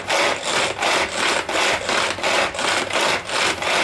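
Hand-pulled cord food chopper whirring its blades through quartered onions and parsley, one rasping whirr per pull at a quick, even rhythm of about three pulls a second.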